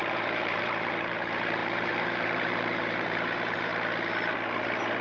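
Engine of an International T-40 crawler tractor, a big six-cylinder, running steadily.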